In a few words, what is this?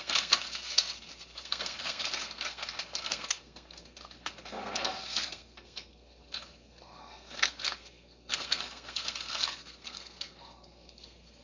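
plastic bag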